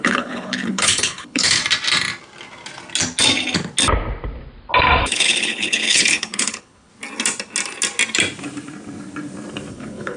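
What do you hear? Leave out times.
A marble rolling and clattering through a marble run of wooden tracks and cut plastic bottles: rattling along wooden chutes, with many sharp clicks and knocks as it drops and hits bends.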